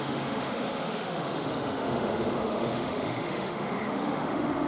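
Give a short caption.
Boeing 767-300ER twin-engine jetliner on approach with gear down, passing low overhead with a loud, steady jet roar.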